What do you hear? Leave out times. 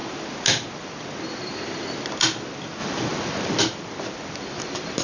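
Handling noise on a handheld camera: scattered sharp clicks and brief rustles at irregular intervals, over a faint steady hiss.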